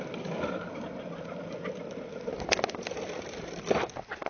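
A toy pull wagon's wheels roll down an asphalt street with a steady rumble that slowly fades. A few sharp knocks come near the end as the wagon reaches the curb.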